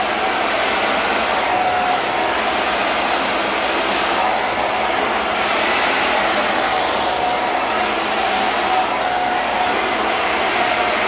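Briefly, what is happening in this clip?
Handheld hair dryer blowing steadily: a rush of air with a faint motor whine that comes and goes.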